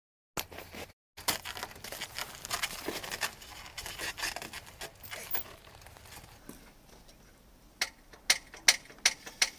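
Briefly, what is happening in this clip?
Hand fuel-priming pump on the Saurer Berna truck's diesel engine being worked by hand to prime the fuel system before a cold start.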